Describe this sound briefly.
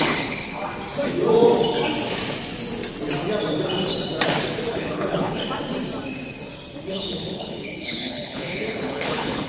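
Badminton rackets striking a shuttlecock in a rally, sharp pops at irregular intervals throughout, echoing in a large hall, with voices in the background.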